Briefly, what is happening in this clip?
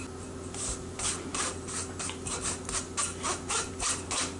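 Stainless-steel mesh sieve tapped again and again as flour is sifted through it.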